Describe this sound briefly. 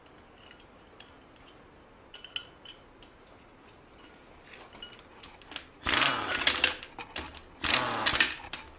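Impact wrench running bolts into a bracket on a Subaru EJ257 engine block.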